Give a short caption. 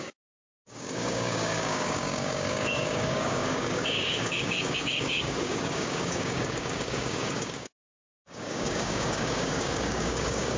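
Busy city street traffic ambience: motor vehicles running and general street noise, cut off by three brief dead-silent breaks between shots.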